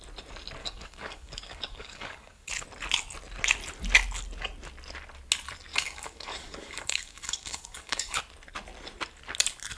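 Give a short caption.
Close-miked eating sounds of someone chewing and biting mouthfuls of chicken curry and rice, wet mouth clicks and smacks, with some crunchy bites.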